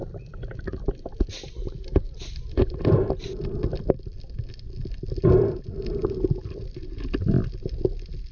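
Underwater sound picked up by a submerged camera as a spearfisher dives: a muffled rumble of water moving past the housing, with scattered clicks and knocks throughout.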